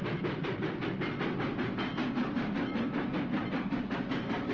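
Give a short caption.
Moving train on the rails, heard in two spliced recordings.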